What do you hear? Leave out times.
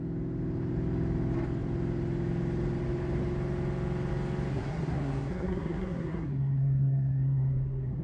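1998 Mustang GT's 4.6-litre V8 with an aftermarket Comp Cams XE270AH camshaft running without a tune, heard from inside the cabin while driving.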